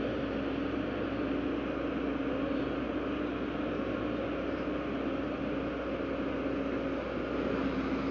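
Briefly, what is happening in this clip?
JCB tracked excavator's diesel engine running steadily while the arm digs and lifts a bucket of soil, with a constant hum under the noise.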